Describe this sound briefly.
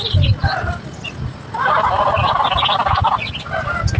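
Domestic fowl calling in the background.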